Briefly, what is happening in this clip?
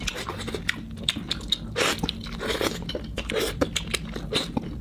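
A person eating frog meat in a thick sauce, biting and chewing it off the bones, with many short, quick mouth clicks at an uneven pace.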